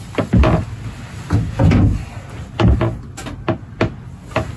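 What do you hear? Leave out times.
Irregular wooden knocks, thuds and bumps in a small yacht's cabin as the companionway steps and engine box panels are handled and lifted away to open up the engine bay.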